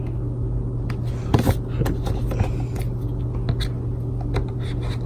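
Blade of a folding multitool slitting the clear tape seal on a cardboard box: faint scattered clicks and scrapes as it cuts and the box is handled, with a couple of sharper ticks about one and a half seconds in. A steady low hum runs underneath.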